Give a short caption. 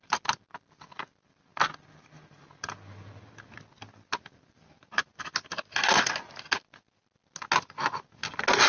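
Scattered light clicks and taps of multimeter test probes and a small circuit board being handled on a workbench.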